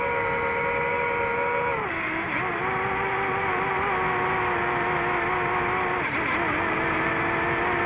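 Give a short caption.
DJI FPV drone's motors and propellers whining steadily at one pitch.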